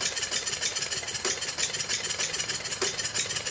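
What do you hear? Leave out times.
Model Mery Explosive engine, a double-acting engine converted to run on coal gas, starting up and running at slow speed.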